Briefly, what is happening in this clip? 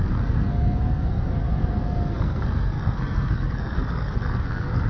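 Onboard sound of a radio-controlled SR22 trainer model plane in flight: its motor and propeller run steadily at high throttle with wind rushing past.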